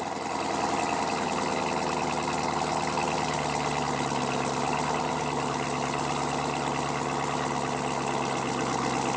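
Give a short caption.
Gen6 Chevrolet Camaro ZL1's supercharged 6.2-litre V8 through an AWE non-resonated Track Edition cat-back exhaust.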